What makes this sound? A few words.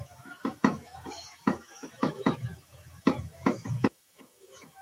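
clicks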